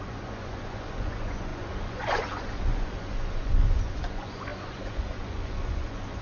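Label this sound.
coffee machine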